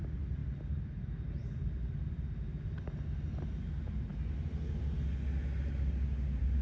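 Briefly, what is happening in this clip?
Steady low rumble of an engine running, with a few light clicks over it.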